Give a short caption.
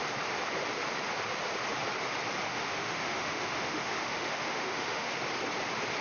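Small waterfall pouring over stepped rock and splashing into a pool: a steady rush of falling water.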